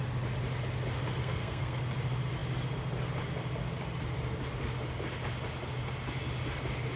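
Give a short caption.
DF200 diesel-electric locomotive hauling a long container freight train round a curve: the locomotive's diesel engine drones steadily as the wagons roll past.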